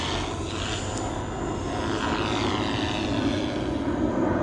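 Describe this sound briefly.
Gaui X3 electric RC helicopter spooling up.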